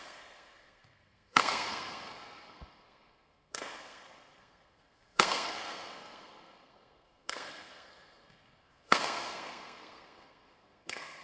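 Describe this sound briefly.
Badminton rackets hitting a shuttlecock back and forth between two players.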